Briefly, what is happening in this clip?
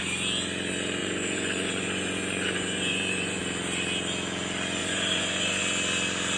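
Crawler excavator's diesel engine idling at a steady speed.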